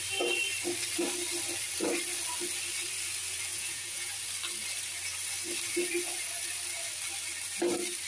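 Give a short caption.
Chopped vegetables sizzling in oil in a frying pan while being stirred with a spatula, which scrapes and knocks against the pan now and then.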